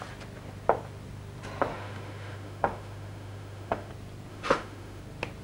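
A series of six short, sharp knocks or taps, spaced roughly a second apart and uneven in strength, over a steady low hum.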